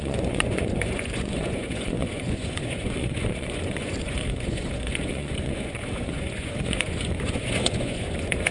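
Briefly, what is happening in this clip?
Mountain bike rolling over a loose gravel and rock track, tyres crunching and the bike rattling with frequent small clicks, under heavy wind buffeting on the microphone.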